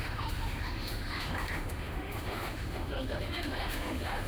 Beitou, Taipei - People in the park
People from different countries chatting, Sony PCM D50 + Soundman OKM II